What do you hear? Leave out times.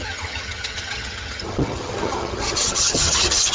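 Yanagiba sashimi knife being sharpened by hand on wet whetstones: quick back-and-forth strokes of steel rubbing on stone. The strokes come in runs broken by short pauses.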